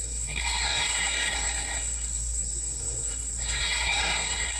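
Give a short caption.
A livestock animal bleating.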